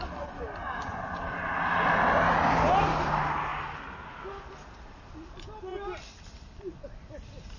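A vehicle passing on the road: its engine and tyre noise build, peak about three seconds in with a slight drop in engine pitch, and fade away by about four seconds. Brief voices follow in the second half.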